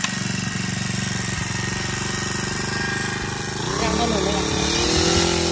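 Small two-stroke engine of a Hyundai HD 800 knapsack power sprayer running steadily just after starting, its pitch rising and settling higher about three and a half seconds in as it is throttled up to drive the pump.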